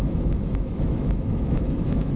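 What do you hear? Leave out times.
Airbus A320 cabin noise during the takeoff roll and lift-off: the jet engines at takeoff thrust and a loud, steady low rumble, heard from inside the cabin.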